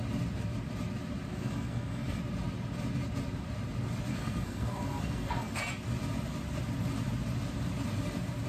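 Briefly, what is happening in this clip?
Green beans and pork sizzling in a frying pan over a steady low hum.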